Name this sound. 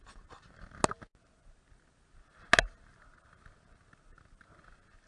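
fishing reel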